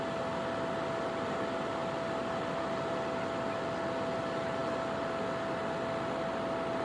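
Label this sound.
crane truck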